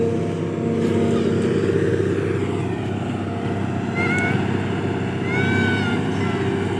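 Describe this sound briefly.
Tata Hitachi crawler excavator's diesel engine running steadily.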